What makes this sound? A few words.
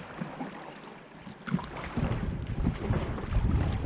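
wind noise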